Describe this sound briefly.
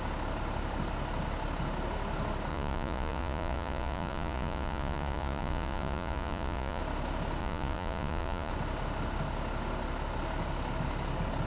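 2007 Caterpillar C7 inline-six diesel engine idling steadily in the truck, at an even speed with no revving.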